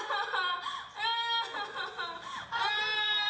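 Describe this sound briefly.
A young girl's high-pitched theatrical crying: a string of drawn-out wailing sobs that bend up and down in pitch, without words.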